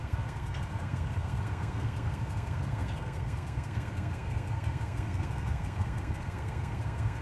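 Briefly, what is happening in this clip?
Steady running noise heard from the driver's cab of a Y1 railcar rebuilt with Volvo diesel engines: the engine drones steadily under the wheel and rail noise while the railcar runs at speed.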